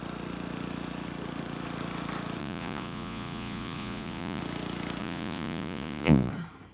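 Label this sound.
motor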